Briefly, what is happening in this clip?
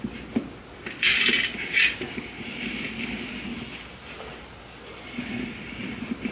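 A soaked goat hide being hand-stitched onto a dried gourd with a needle and dental floss: a few sharp, scratchy strokes as the floss is pulled tight through the hide, with soft handling of the hide and gourd.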